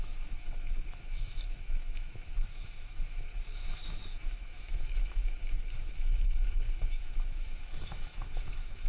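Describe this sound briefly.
Wind buffeting the microphone of a camera on a moving bicycle: a steady, gusty low rumble, with tyre and road noise beneath it.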